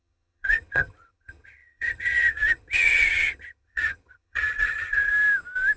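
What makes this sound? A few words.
whistling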